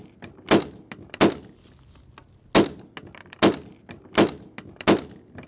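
Howell Automatic Rifle, a gas-operated semi-automatic conversion of the .303 Lee-Enfield, firing about eight shots in steady succession, mostly under a second apart, with a slightly longer pause in the middle.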